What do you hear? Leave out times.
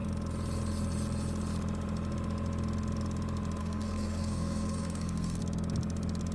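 Boat's outboard motor idling steadily, a constant low hum.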